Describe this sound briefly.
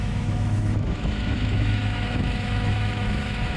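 Petrol-engined inflator fan running steadily, blowing cold air into a hot-air balloon envelope during cold inflation.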